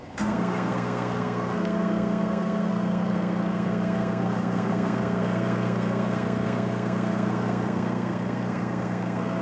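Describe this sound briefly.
Turin Gallatin espresso machine's pump humming steadily while it pushes against a blind basket, holding the machine at its maximum brew pressure of about 11 bar, the factory OPV setting.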